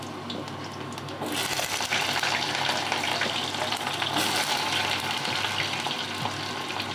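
Pumpkin pieces frying in hot mustard oil in a wok, a steady sizzle as more pieces are added. The sizzle grows louder about a second in, with small crackles through it.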